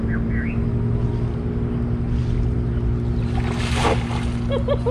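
A fishing cast net thrown out and landing flat on a river, with a brief splashing hiss about four seconds in, over a steady low hum. Short voice-like calls follow near the end.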